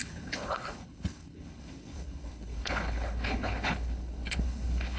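Handling noise from a camera being picked up and repositioned: a few sharp clicks and knocks, then rubbing with a low rumble from about two seconds in.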